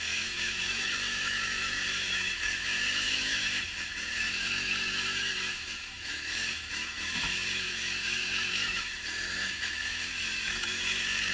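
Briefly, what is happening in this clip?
Can-Am Renegade XMR 1000 ATV's V-twin engine running under way.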